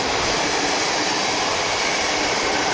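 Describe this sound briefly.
Passenger train hauled by an EP09 electric locomotive passing close at speed.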